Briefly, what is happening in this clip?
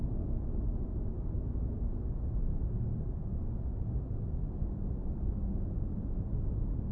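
Steady deep rumbling drone, with faint wavering tones sounding above it, unbroken throughout.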